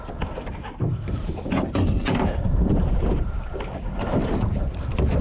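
Water slapping and lapping against the hull of a small boat drifting at sea, with wind on the microphone and a few sharp knocks about one and a half seconds in.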